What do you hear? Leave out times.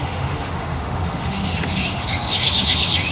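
Songbirds chirping, short repeated chirps throughout.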